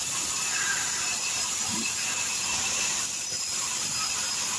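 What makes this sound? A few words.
band saw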